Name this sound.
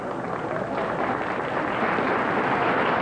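audience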